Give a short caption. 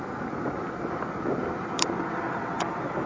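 Wind buffeting the microphone: a steady low rumbling noise.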